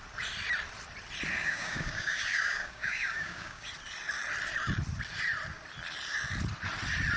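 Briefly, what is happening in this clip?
Young white storks calling over and over with hoarse, wheezy begging calls as they are fed on the nest.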